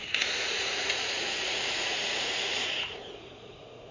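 Kanger Dripbox squonk mod firing its 0.2-ohm dual-coil RDA during a long draw: a steady hiss of air pulled through the atomizer and the sizzle of the wet coils. It lasts about three seconds, then stops.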